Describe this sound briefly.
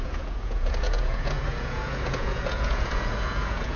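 Wheelchair rolling along a concrete ramp: a steady low rumble with scattered light clicks.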